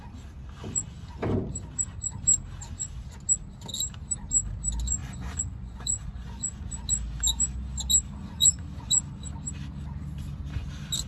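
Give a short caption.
Case 770EX backhoe loader's FPT diesel engine running at low speed, with light irregular ticks and squeaks over the low engine rumble.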